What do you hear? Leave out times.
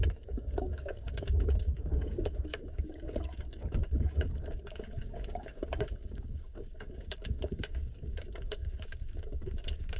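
Underwater ambience picked up by a diving camera: a low rumble of moving water with many small, irregular clicks and crackles.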